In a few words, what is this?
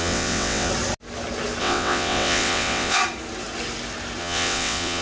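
frying food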